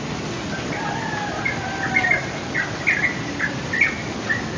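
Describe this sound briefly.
Songbirds in a dawn chorus: four phrases of quick, high chirping notes with short pauses between them.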